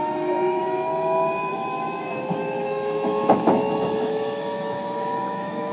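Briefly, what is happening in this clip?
Inside a JR Kyushu 305 series EMU motor car, the Toshiba permanent-magnet-motor VVVF traction drive whines with several tones rising slowly together in pitch as the train accelerates.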